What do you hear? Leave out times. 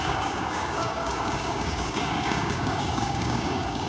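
Basketball game on a hardwood gym floor: a ball being dribbled and players running, with voices in the background.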